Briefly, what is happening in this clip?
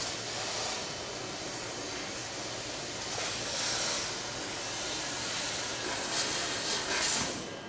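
A 1 kW fiber laser cutting machine cutting sheet steel: the cutting head's gas jet gives a steady hiss.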